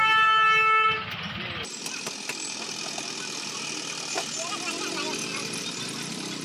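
A vehicle horn gives one loud, steady blast lasting under two seconds. After it comes a quieter background of bustle with faint voices.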